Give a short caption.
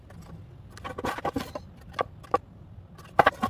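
Scattered light knocks and clicks of a small wooden block and a pine board being handled and set against each other, coming irregularly, a couple of them close together in places.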